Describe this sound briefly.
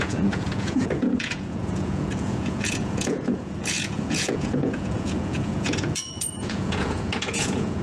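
Hand ratchet with a 10 mm socket undoing the heat shield nuts under a car: irregular sharp clicks and metallic clinks and knocks.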